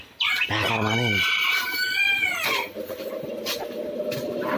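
A rooster crowing once, starting about a second in and lasting around two seconds, its call falling away at the end. A faint steady hum follows.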